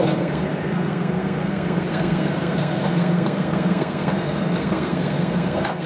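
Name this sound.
wok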